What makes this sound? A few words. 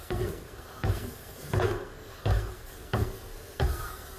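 footsteps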